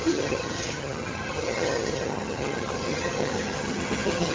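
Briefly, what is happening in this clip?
Freight train rolling steadily past, its cars' steel wheels clacking over rail joints above a constant rumble, with some wheel squeal.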